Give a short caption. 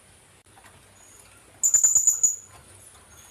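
Philippine hanging parrot (kulasisi) calling.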